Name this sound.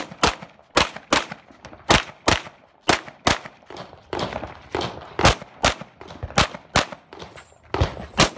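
pistol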